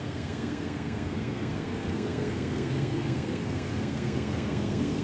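Petrol engine of a 1960s Isuzu fire truck idling, a steady low drone that grows slightly louder near the end.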